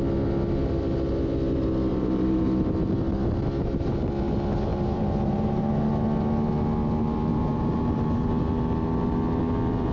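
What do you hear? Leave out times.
Sport motorcycle engine running at speed, heard from on board the bike, its pitch holding fairly steady and drifting slowly up and down.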